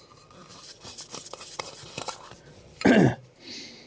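A small aluminium tin's lid being taken off, with faint light clicks and scrapes of metal for about two seconds. About three seconds in comes a brief loud throat sound from the man, like a cough.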